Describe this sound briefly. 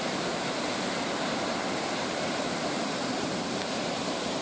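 Athirapally Falls in heavy flow: the loud, steady rush of a broad waterfall's water crashing down onto the rocks, unchanging throughout.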